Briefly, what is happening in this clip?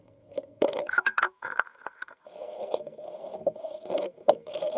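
Irregular scraping and rubbing strokes mixed with scattered clicks and light knocks, as of something being handled or worked by hand.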